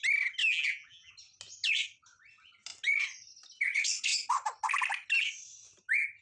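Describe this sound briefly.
Male white-rumped shama (murai batu) singing loudly and almost without a break: a long run of varied phrases of sharp whistles and rapid chips.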